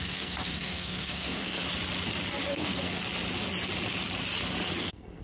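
Fried rice sizzling in a hot frying pan while a wooden spatula stirs and scrapes through it, with occasional short clicks of the spatula on the pan. The sizzling cuts off suddenly about four and a half seconds in.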